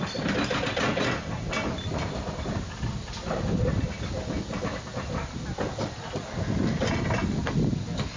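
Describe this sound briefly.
GWR 4575 class prairie tank No. 5572 steam locomotive passing slowly at close range. Its exhaust beats come irregularly and steam hisses, with wheels clicking over the rail joints.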